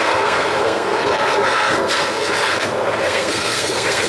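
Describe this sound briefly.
Pet grooming blower dryer blowing a stream of air through its hose nozzle into a long-haired cat's coat: a steady rushing hiss that swells and dips as the nozzle moves over the fur.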